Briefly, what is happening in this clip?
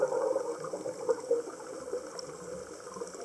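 Scuba diver breathing underwater through a regulator.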